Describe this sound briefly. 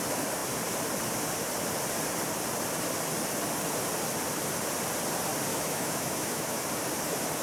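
Tiered waterfall pouring over rock ledges into a shallow pool: a steady rush of falling water.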